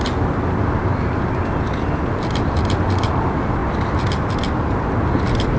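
Boeing C-17 Globemaster III's four Pratt & Whitney F117 turbofan engines at takeoff power as the jet lifts off and climbs out: a steady, deep jet rumble.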